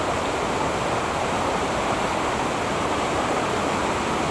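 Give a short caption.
Fast water rushing steadily over rocks in a mountain stream's rapids, a dense, even rush of water.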